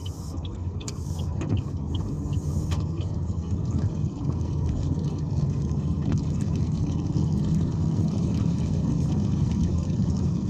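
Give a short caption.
Car engine and tyre noise on a wet road, heard from inside the cabin.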